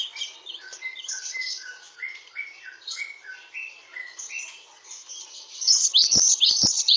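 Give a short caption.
Cinereous tit (glatik wingko) singing.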